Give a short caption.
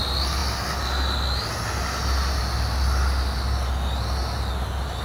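JJRC H12C toy quadcopter's motors and propellers whining in flight, the high pitch shifting up and down as the throttle changes, over a steady low rumble.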